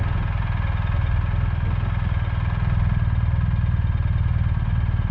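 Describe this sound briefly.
Motorcycle engine running at a steady cruising pace, with wind and road noise.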